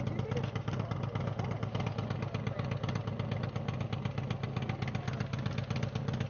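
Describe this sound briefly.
Wind buffeting the microphone: a steady, loud noise that is heaviest in the low end and flutters rapidly.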